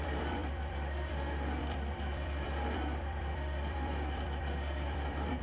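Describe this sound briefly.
Compact excavator's diesel engine running steadily under load, driving a hydraulic stump drill that bores into a tree stump.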